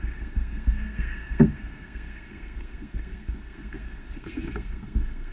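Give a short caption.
A kayak rocking on choppy water: low rumbling thumps of water against the hull, with a handful of sharp knocks spread throughout.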